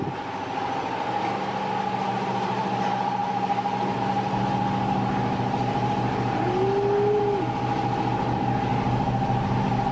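Car engine idling steadily, with a steady high-pitched whine over an even low pulsing. One short rising-and-falling tone comes about six and a half seconds in.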